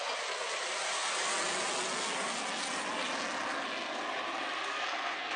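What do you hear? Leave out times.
F-35A Lightning II's Pratt & Whitney F135 afterburning turbofan roaring in afterburner during a hard, high-G turn.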